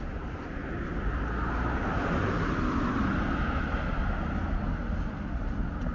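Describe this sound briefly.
City road traffic noise.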